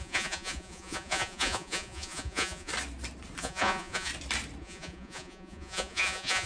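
A deck of tarot cards being shuffled hand to hand: a fast run of soft card clicks and slaps, with a sharper snap about halfway through.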